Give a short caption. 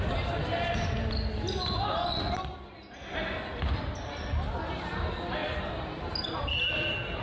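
A handball bouncing on the wooden floor of a large sports hall, amid players' shouts and calls.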